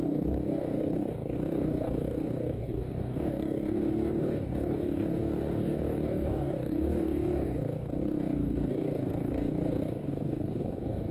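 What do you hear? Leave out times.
Dirt bike engine running on and off the throttle, revs rising and falling in repeated surges, with knocks and rattles from the bike over bumps.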